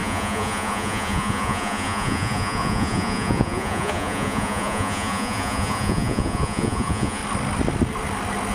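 Laser cutting machine running as it cuts acrylic sheet: a steady machine hum and hiss with irregular low rumbles.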